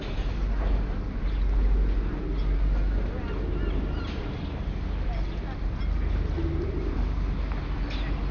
Unnamed Road, Folkestone, Regno Unito - GG Folkestone-Harbour-D 190524-h14-30
Total time about 36 min: recording divided in 4 sections: A, B, C, D. Here is the fourth: D.